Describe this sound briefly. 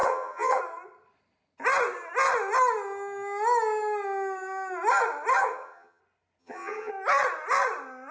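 A dog howling.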